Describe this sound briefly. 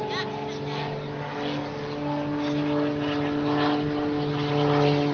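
Propeller-driven aerobatic plane flying overhead.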